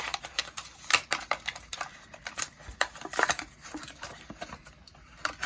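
A die-cast toy car's plastic blister pack and card backing being pulled open by hand: irregular sharp crackles, snaps and tearing, thinning out toward the end.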